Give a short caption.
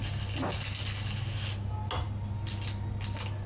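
Light clicks and scrapes of wooden chopsticks against a ceramic bowl and a seasoning sachet.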